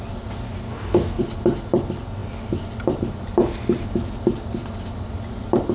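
Dry-erase marker writing on a whiteboard: a string of short squeaks and taps, one with each stroke of the letters.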